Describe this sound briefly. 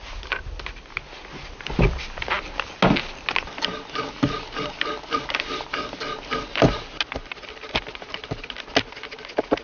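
Hand brace turning an auger bit through a wooden leg: the crunch and rhythmic squeak of the bit cutting wood, broken by sharp wooden knocks and clicks now and then.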